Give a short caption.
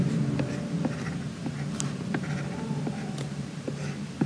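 Apple Pencil tip tapping and sliding on an iPad's glass screen as lines are drawn: a scatter of faint light ticks and short scratches over a low steady hum.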